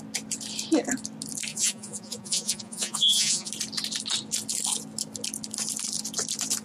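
Foil wrapper on a small chocolate egg crinkling and crackling in quick, irregular rustles as it is peeled off by hand.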